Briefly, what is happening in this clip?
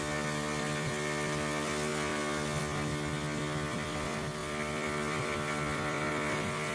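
Steady drone of a boat engine running at speed, its pitch holding even throughout, heard from aboard a boat on the river.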